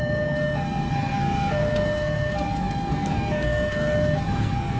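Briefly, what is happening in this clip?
Motorcycles and cars crossing with their engines running.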